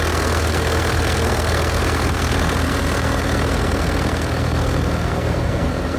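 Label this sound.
diesel engine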